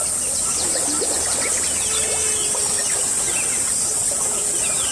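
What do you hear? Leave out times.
Jungle ambience.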